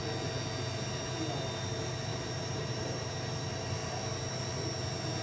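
Vector-drive spindle of a 2010 Haas VF-6/40 vertical CNC machining center running at a steady speed: a steady machine hum with high-pitched whine tones held level.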